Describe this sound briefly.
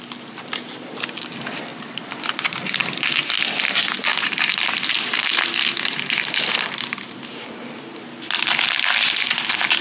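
Thin clear plastic wrapper crinkling as fingers work open the bag around a small toy figure. It comes in two spells of dense crackling.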